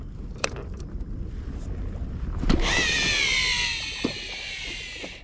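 Daiwa Tatula TW300XH baitcasting reel casting: a thump of the cast, then the spool whirring with a high whine that slowly falls in pitch for about two and a half seconds and stops suddenly. A couple of sharp clicks from tackle handling come before it.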